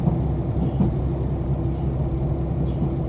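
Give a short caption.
Steady drone and running noise inside the cabin of a KiHa 261 series diesel railcar, a low engine hum under an even rumble, with a few faint clicks.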